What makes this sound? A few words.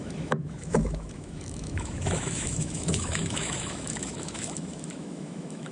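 fish splashing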